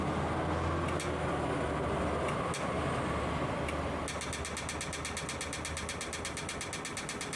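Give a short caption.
Low rumble of passing traffic.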